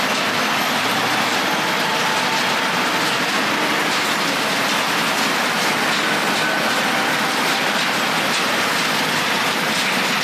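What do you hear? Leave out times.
Waste-sorting machinery running: a belt conveyor feeding mixed rubbish into a rotating trommel screen, a steady loud machine noise with frequent rattles and knocks of waste tumbling inside the drum.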